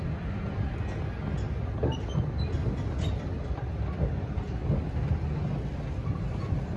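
Pickup truck's engine running at low speed as it slowly reverses a dumpster trailer, heard from inside the cab as a steady low rumble, with a few clanks from the trailer over rough dirt.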